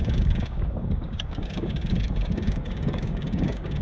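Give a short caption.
Wind buffeting the microphone in an uneven low rumble, over water moving against the hull of an inflatable boat.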